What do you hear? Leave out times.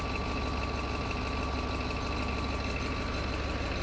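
CAT D11 bulldozer's diesel engine idling steadily, with a steady high tone over it, while it drives the air-conditioning compressor during refrigerant charging.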